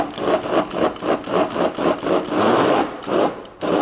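Electric mini chopper blending chickpeas, cooked beetroot and tahini into hummus: the blade churns through the thick mixture in rapid even pulses, about four or five a second, swelling louder a little before three seconds in.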